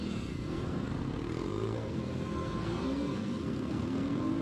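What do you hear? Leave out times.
Pit bike engine running while riding.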